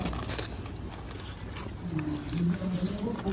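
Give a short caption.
Aluminium foil crinkling and tearing in a few short rustles as a foil-wrapped roast is unwrapped by hand, under low voices.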